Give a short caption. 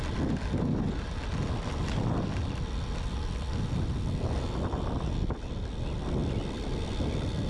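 Steady wind rush over an action camera's microphone while riding a road bike, a constant low rumble.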